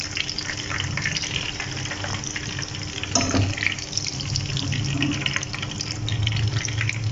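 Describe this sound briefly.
Chicken pieces shallow-frying in hot oil in a frying pan, a steady sizzle with fine crackles.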